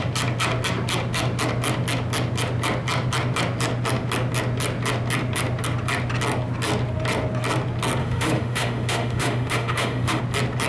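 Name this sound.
screwdriver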